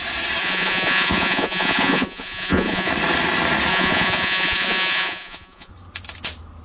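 A small bead of sodium metal reacting violently with water dripped onto it, hissing loudly for about five seconds as it burns, with a few sharp pops, the loudest about two and a half seconds in. A few small crackles follow as it dies down.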